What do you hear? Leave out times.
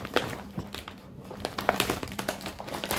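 Packaging crinkling and rustling as it is handled, with a run of irregular sharp crackles and clicks.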